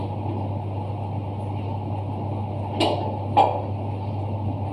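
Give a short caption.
Hand tools clinking and knocking on the metal fittings of an Italclean Liberty 200 dry-cleaning machine under repair: scattered sharp clicks, a few louder, over a steady low hum.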